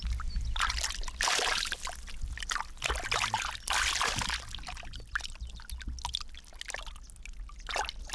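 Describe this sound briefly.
Muddy water splashing, sloshing and trickling.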